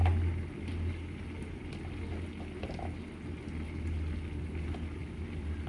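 A pan of red chile stew simmering with a low bubbling, over a steady low hum. There are a few soft plops as cubes of potato are dropped into the sauce.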